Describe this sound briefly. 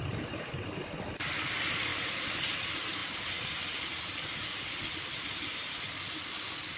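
Wood lathe running while a hand-held turning chisel scrapes and cuts the outside of a spinning wooden vase, giving an uneven scraping noise over the motor.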